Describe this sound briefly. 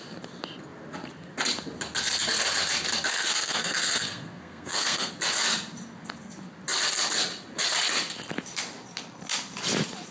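An empty plastic water bottle crackling and crinkling in irregular bursts as a puppy bites and chews it, with brief quiet pauses between bouts.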